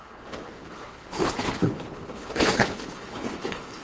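Scuffing, crunching footsteps on a gritty, debris-strewn floor: two louder clusters, about one and a half seconds in and just past the middle, then a few lighter scuffs near the end.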